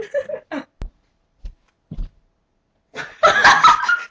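Young women's voices: a few short vocal sounds, a sharp knock about a second in, then a loud, shrill vocal outburst from about three seconds in that runs into laughter.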